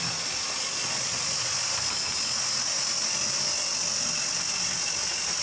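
Thomas the Tank Engine model locomotive running along the track: a steady electric motor whir with wheel noise on the rails. The owner thinks the engine needs running in.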